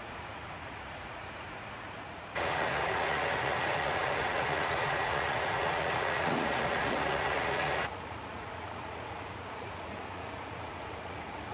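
JR Shikoku KiHa 185 series diesel railcar standing with its engine idling steadily. About two and a half seconds in, a loud steady hiss starts abruptly and cuts off just as abruptly about five seconds later.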